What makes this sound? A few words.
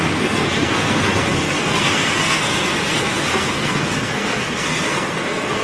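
freight train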